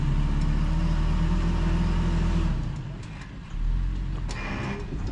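Toyota Tacoma's engine pulling steadily under load as the truck crawls up a rock ledge in low range, then easing off about three seconds in and picking up again briefly a moment later.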